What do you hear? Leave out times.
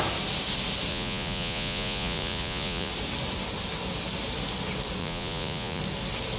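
Steak sizzling on a teppanyaki iron griddle: a steady hiss.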